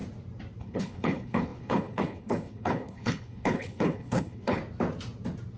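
A hammer driving nails into wooden ceiling framing, with steady strikes about three a second that stop shortly before the end.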